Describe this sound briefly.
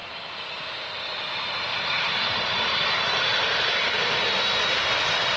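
Boeing 777-300ER's GE90-115B jet engines.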